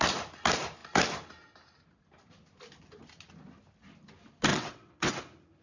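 Benelli M2 SP semi-automatic shotgun firing: four quick shots about a third to half a second apart, a pause, then two more shots near the end, each trailing off in a short echo.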